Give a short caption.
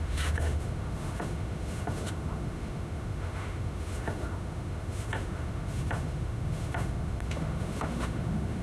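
Kitchen knife slicing tomatoes on a wooden chopping block.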